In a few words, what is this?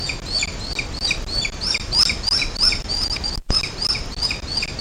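eagle chick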